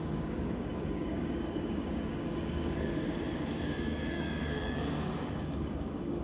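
Steady engine and road noise of a vehicle driving slowly.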